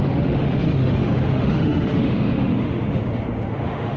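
Honda ADV 160 scooter's single-cylinder engine running at cruising speed, a steady low drone under wind and road noise, gradually getting a little quieter.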